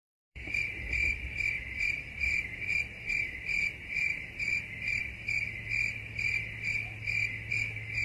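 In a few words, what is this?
chirping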